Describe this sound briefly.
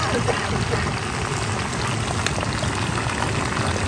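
Hand-cut potato fries deep-frying in hot oil in a small camping pot: a steady sizzle and bubbling, with a couple of faint pops.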